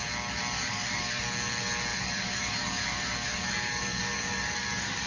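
Small handheld corded power tool running steadily without a break, its noise strongest in the high pitches.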